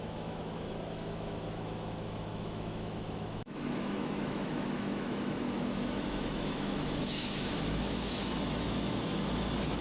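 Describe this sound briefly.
Madrid Metro Serie 5500 electric train in an underground station: the steady rumble and hum of the train at the platform.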